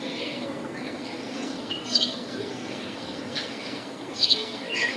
In the small center of Sainte-Marie-de-Ré, sparrows are singing and trying to seduce. The street is completely overwhelmed by their presence. During the recording, the bell, ringing 8:30 pm.